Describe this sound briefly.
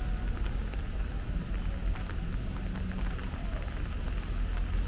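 Street ambience in light rain: a steady hiss of rain and wet pavement over a low rumble of traffic.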